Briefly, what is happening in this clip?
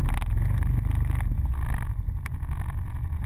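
ATV engine running steadily while riding along a rough dirt trail, with short knocks and rattles from the machine going over bumps.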